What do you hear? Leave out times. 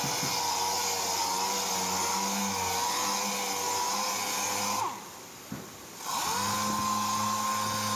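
Random orbital sander running against cured body filler on a car door panel: a steady high whine over a lower hum.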